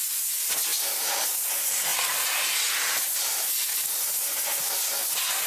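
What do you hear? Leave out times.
Compressed-air blow gun hissing as it blasts old brake dust out of an air disc brake caliper.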